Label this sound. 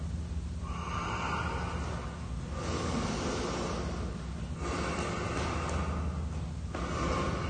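breathing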